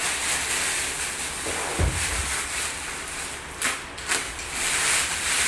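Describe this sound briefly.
Plastic wrapping crinkling and rustling as a small amplifier is lifted out of its cardboard box and unwrapped, with a few dull knocks of the box and unit being handled.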